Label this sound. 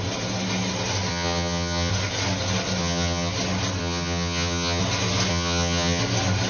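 car engine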